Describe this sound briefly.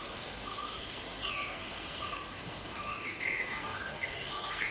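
Tropical forest ambience: a steady high-pitched insect chorus with birds calling over it in short downward-sweeping chirps.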